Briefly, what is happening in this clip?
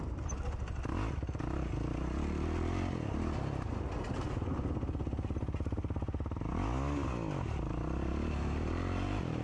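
Racing ATV's engine running under throttle along a twisting trail, its revs rising and falling with the speed.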